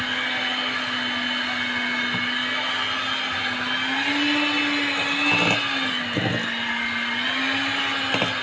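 Hand-held electric mixer running steadily as its beaters work thick cake batter in a stainless steel bowl. Its pitch rises a little about four seconds in and again near the end, with a few short knocks along the way.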